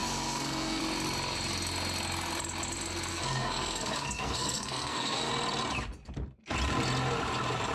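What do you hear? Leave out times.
DeWalt 18-volt cordless drill with a step drill bit boring out and widening holes in a metal seat rail and harness bracket.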